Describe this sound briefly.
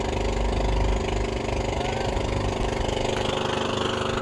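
Engine of a motorized outrigger boat running steadily under way, with water splashing along the hull and a few sharp knocks.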